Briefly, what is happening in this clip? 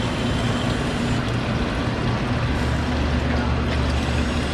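Steady hum of a sprayer chemical-mixing system's water pump running while it fills and blends the mix, with liquid chemical being poured from a jug into its inductor hopper.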